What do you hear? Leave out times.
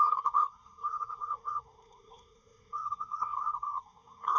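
Local Indonesian zebra dove (perkutut) cooing.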